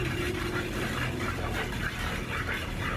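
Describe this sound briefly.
Hand pestle grinding peanut sauce round a wide earthenware mortar (cobek): a continuous gritty scraping rub made of many quick strokes.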